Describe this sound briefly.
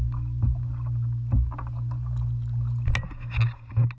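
A plastic sit-on-top kayak on the open sea: water slapping against the hull over a steady low rumble, with scattered knocks and clicks of gear against the hull.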